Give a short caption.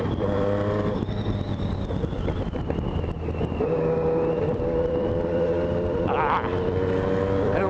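Yamaha MT-09 three-cylinder engine pulling the bike along city streets.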